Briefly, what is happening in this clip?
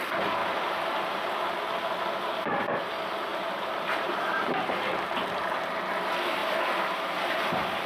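Chicken mince sizzling in hot oil and onion masala in a non-stick pot as a slotted spatula stirs it, scraping and knocking against the pot.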